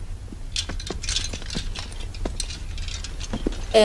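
Scattered light taps, clicks and rustling as people move about a carpeted room: someone getting up off the floor, and footsteps.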